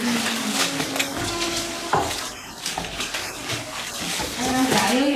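Goats feeding on a pile of cut green leaves on a concrete floor: scattered rustling and crunching of stalks, with short clicks throughout.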